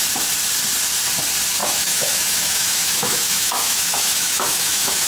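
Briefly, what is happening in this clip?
Par-cooked risotto rice scraped with a spoon off a metal tray into a stainless steel saucepan: scattered light scrapes and taps, over a steady sizzle of mushrooms frying in a pan.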